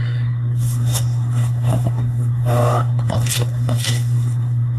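Paper being folded and creased by hand, with soft rustling and a few short crisp clicks, over a steady low hum.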